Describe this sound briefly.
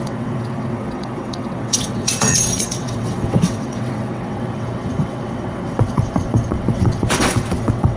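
Sharp clinks and knocks of hard objects over a faint low hum.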